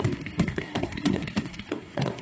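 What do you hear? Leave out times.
Fireworks finale barrage.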